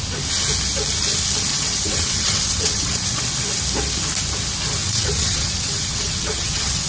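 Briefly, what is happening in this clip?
Minced garlic sizzling in hot oil in a stainless steel honeycomb wok.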